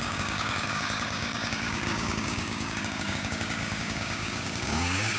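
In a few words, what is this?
brush cutter engine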